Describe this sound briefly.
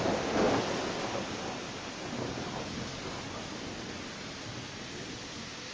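Heavy rain pouring steadily during a thunderstorm.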